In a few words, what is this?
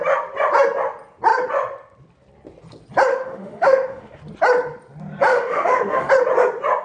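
dog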